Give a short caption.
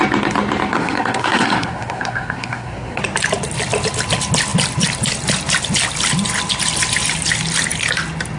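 Water splashing and running onto a smartphone in two bursts of rapid splashes and drips.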